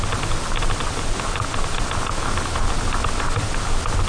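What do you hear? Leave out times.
Fatbike tyres rolling over a trail of dry fallen leaves: irregular crackling and clicking over a low rumble.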